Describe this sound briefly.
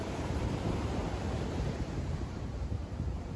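Ocean surf breaking and washing up a sandy beach, a steady rush of waves, with wind buffeting the microphone as a low rumble.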